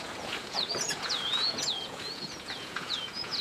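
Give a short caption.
Wild birds chirping, with many short rising and falling calls in quick succession.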